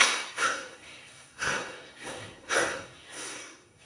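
A woman breathing hard from exertion while lifting a barbell: about six quick, forceful breaths in and out, with no words.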